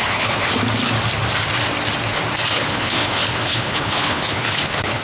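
Whitetail deer stepping and nosing through dry fallen leaves: faint, irregular rustling and crackling.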